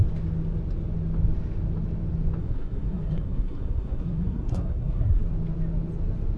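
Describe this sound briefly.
Cabin rumble of an Airbus A340-300 rolling out on the runway after landing, its four CFM56 engines running low and the landing gear rumbling on the pavement.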